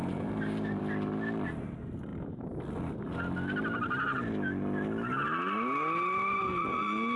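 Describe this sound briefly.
BMW M4 F82's twin-turbo straight-six (S55) doing a burnout.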